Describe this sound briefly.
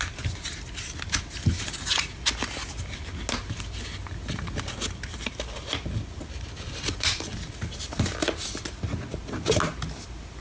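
Wooden puzzle box being handled: its panels are slid and shifted against each other with faint scraping and irregular sharp wooden clicks and knocks as the hidden peg is worked through the maze.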